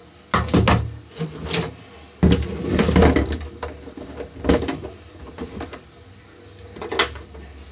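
Hard plastic drill case being pulled over, unlatched and opened, with scattered clicks and knocks and a short clattering stretch as the drill bits are handled.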